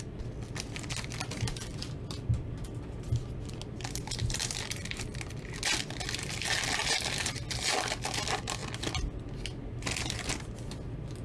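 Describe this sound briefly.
Foil trading-card pack wrappers being torn open and crinkled by hand, in several bouts of crackling and tearing with sharp snaps and short pauses between.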